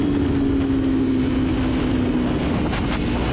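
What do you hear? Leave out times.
Aprilia motorcycle engine running under way, with heavy wind and road noise on the microphone.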